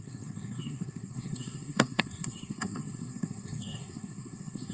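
Steady high insect drone with short, falling bird chirps about once a second and a low rapid pulsing underneath. A few sharp clicks come around two seconds in as the prawn and hook are handled.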